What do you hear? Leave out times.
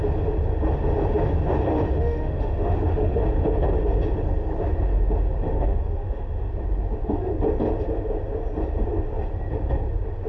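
Tobu 6050 series electric train running between stations, heard from inside motor car MoHa 6169: a steady rumble of wheels on rail, with scattered knocks from rail joints.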